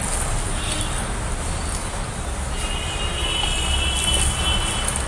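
Hand squishing and mixing rice with curry on a steel plate, with small wet clicks and smacks, over a low steady hum. A high, thin, steady tone comes in about three seconds in and lasts around two seconds.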